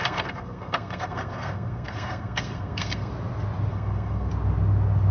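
Clicks and scrapes of a threaded cap being screwed down onto a power steering fluid reservoir. A low steady hum comes in and grows louder over the second half.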